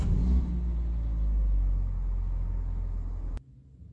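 Car engine just started: the revs settle from a brief flare into a steady low idle, which cuts off abruptly about three and a half seconds in.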